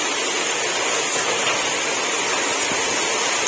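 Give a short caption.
Steady rush of flowing floodwater.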